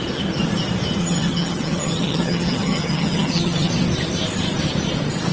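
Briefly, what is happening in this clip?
A bird chirping in the background.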